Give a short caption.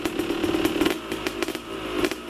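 A motorcycle engine idling steadily with a fine rattling clatter.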